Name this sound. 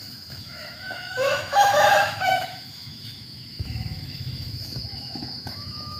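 rooster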